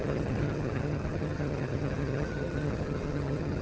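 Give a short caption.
Motorcycle engine running steadily under way, mixed with wind rushing over the rider's camera microphone.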